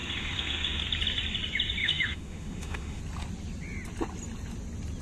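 Birds chirping and chattering densely, cutting off abruptly about two seconds in. After that only a few single chirps and faint clicks remain over a low outdoor hum.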